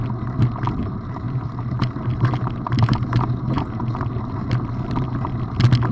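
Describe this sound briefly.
Mountain bike rolling along a loose gravel track: a steady rumble of tyres on stones and wind on the microphone, with frequent sharp clicks and rattles from stones and the bike.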